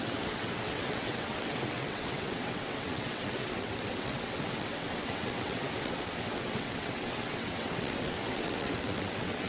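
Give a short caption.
Waterfall.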